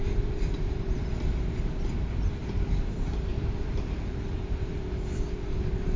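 Covered goods wagons of a freight train rolling past, a steady low rumble of steel wheels on the rails with a faint steady hum and a few light clicks.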